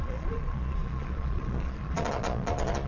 marina, Novigrad, Croatia - drawbridge, squeaks, at night
night ambience at the marina